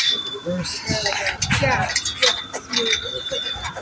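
Light metal clicks and clinks as a cross-brace clamp is fitted onto steel frame tubing and worked by hand.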